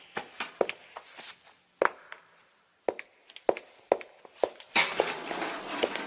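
Footsteps on a hard floor: a string of short, irregular steps, about two or three a second, followed near the end by a second or so of steady noise.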